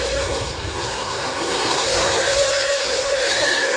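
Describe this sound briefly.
Several nitro-powered 1/8th-scale off-road buggy engines buzzing at high revs, their pitch rising and falling as the buggies accelerate and back off around the track.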